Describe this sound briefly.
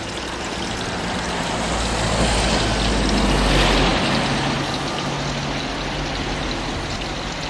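Cars driving past on a street one after another, each swelling and fading away, over a steady wash of road traffic noise.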